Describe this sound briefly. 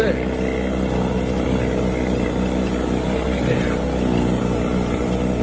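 Ryobi 21-inch brushless 40V battery snowblower running steadily as it clears snow, its electric motor and auger giving a continuous whine.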